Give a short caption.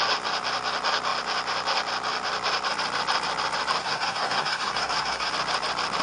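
SoundTraxx Tsunami steam sound decoder in an HO-scale Athearn rotary snow plow: rapid, even steam chuffing over a steady hum.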